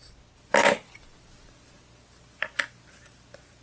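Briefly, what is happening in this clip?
Washi tape being handled and peeled off its paper card and laid on a planner page: a few short crinkling, crackling noises.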